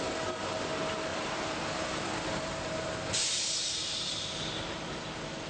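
SEPTA Silverliner IV electric multiple-unit train rolling past and pulling away: a steady rumble of cars and wheels on the rails with a steady electric hum. About halfway through, the sound turns abruptly brighter and hissier, then eases as the train draws off.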